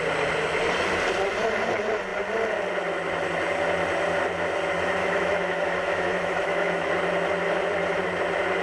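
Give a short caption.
DJI Phantom quadcopter's four electric motors and propellers whining steadily, heard close up from the GoPro mounted on the drone.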